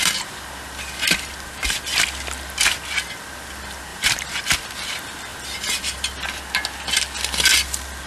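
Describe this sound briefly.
A shovel digging a water-filled drainage trench through wet soil and snow: repeated short chops and scrapes of the blade.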